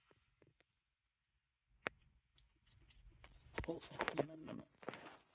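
Homemade squirrel call blown in a fast run of high, squealing chirps, about three a second, starting about two and a half seconds in, used to lure squirrels. A couple of faint clicks come before it.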